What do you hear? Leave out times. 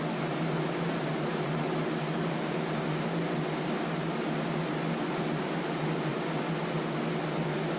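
Steady whir of electric fans running, with a low even hum.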